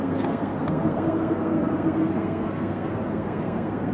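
Steady hall room noise, with a faint held note, the choir's starting pitch, coming in about a second in and fading out after a second and a half or so.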